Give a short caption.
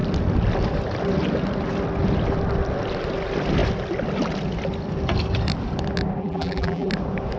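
Shallow river current washing and swirling around a wading angler's legs, with scattered small splashes and ticks as a trout is handled in a landing net.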